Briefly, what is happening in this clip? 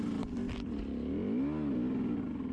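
Enduro dirt bike engine revving up and down on a steep rocky climb, its pitch rising and falling with each burst of throttle and dropping briefly where the throttle is shut, with scattered knocks.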